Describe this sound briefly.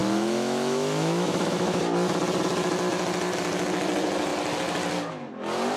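Lexus coupé doing a burnout.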